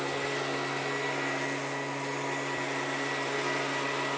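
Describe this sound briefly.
Stihl handheld petrol leaf blower running steadily at a constant high speed, its engine tone and rushing air blast steady as it blows fallen leaves off the soil between the saplings.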